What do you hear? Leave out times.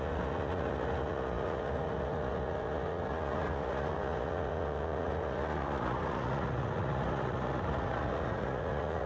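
Motorcycle engine running under way.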